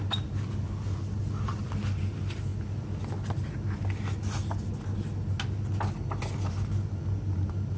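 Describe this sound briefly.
Paper booklet and fold-out paper insert of a CD package being handled and unfolded.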